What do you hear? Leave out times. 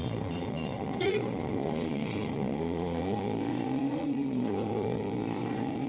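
Yamaha MT-15's 155 cc single-cylinder engine accelerating.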